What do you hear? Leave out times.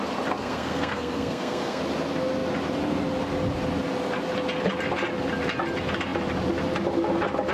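JCB tracked excavator running under load, its diesel engine and hydraulics working with a steady whine as the bucket moves through rocky soil, with occasional knocks of stone.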